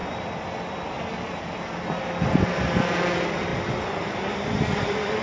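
Walkera Hoten-X quadcopter's electric motors and propellers buzzing in flight, growing louder about halfway through as it comes closer, with the motor pitch wavering near the end.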